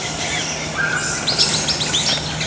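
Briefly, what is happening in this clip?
Busy chorus of a feeding flock of Swift Parrots, mixed with Little Lorikeets and Noisy Friarbirds: many short, high chirps and calls overlapping without a break.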